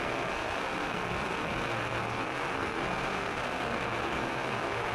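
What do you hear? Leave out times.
Paramotor engine and propeller running steadily in flight, mixed with loud wind rush over the microphone, with no change in engine speed.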